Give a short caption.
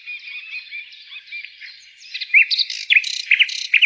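Several songbirds singing together.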